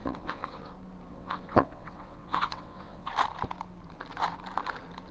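Footsteps crunching through dry fallen leaves and twigs, irregular steps roughly once a second, with a faint low hum underneath.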